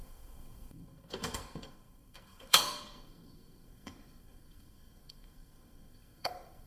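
Kitchen handling sounds from cooking: a quick rattle of clicks, then one sharp knock that rings briefly about two and a half seconds in. A few faint ticks and a lighter knock near the end follow.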